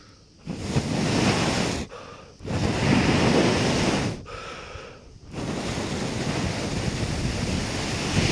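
A person blowing on the glowing ember tip of a charred stick: three long breaths of rushing air hitting the microphone, the last one the longest.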